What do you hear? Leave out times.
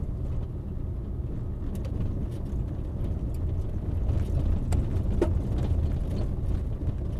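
Car driving at under 30 km/h on a gravel road, heard inside the cabin: a steady low rumble of the tyres on gravel and the running engine, with scattered small clicks.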